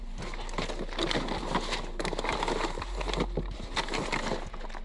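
Rummaging through a plastic storage bin: bags and loose items rustling, scraping and knocking against the plastic in quick irregular bursts.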